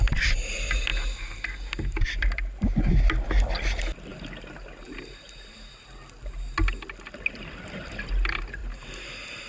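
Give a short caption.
Underwater scuba breathing.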